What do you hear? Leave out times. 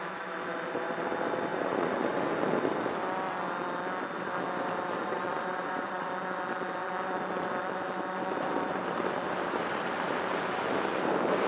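Whine of an F550 hexacopter's six motors and propellers, heard from the camera on its frame.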